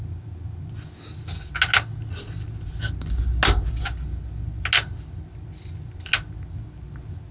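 Small metal watch end links being handled and set down on a wooden tabletop: about five light, sharp taps and clicks, the loudest a little under four seconds in, between soft handling rustles.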